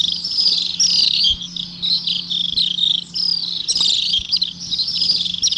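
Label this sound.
bird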